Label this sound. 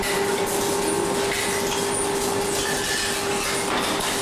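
factory machinery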